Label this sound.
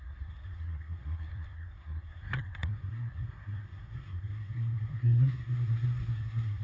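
wind noise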